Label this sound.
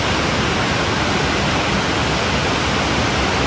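waterfall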